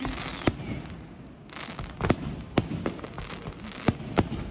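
Fireworks going off: a string of sharp bangs, about eight in under five seconds, unevenly spaced, with hissing between some of them.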